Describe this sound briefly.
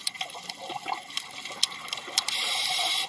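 Scuba diver breathing through a regulator underwater.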